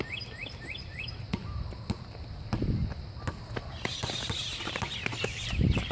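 Basketball bouncing on an outdoor hard court as it is dribbled, a sharp bounce about every half second. A bird chirps a quick run of short rising notes near the start.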